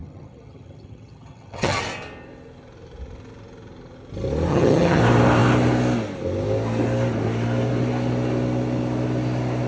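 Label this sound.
lawn mower engine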